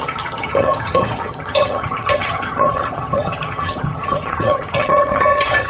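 A wooden spatula scraping and knocking cabbage out of a frying pan into a larger pan, the pan ringing briefly at each knock, with two louder knocks near the end.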